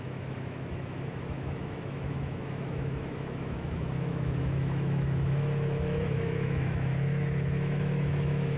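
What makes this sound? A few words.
UTV engine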